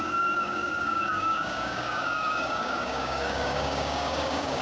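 Toyota Land Cruiser and tractor engines running hard under load as the two pull against each other on a chain. A high, wavering squeal sits over the engine noise for the first three and a half seconds or so.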